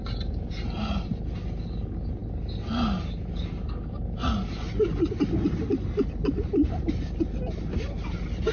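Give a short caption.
A man's voice making a few short moans.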